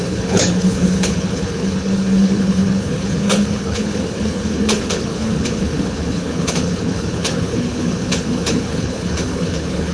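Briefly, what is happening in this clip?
Driver's cab of an NS ICM electric intercity train running along the line: a steady low rumble and hum with scattered clicks and rattles.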